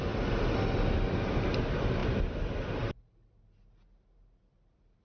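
Loud, steady rumbling noise, heaviest in the low range, that cuts off suddenly about three seconds in, leaving only a faint low hum.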